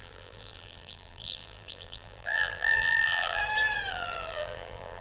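A rooster crowing once, a single drawn-out call of about two seconds that falls in pitch at the end, with a few faint chirps of small birds before it.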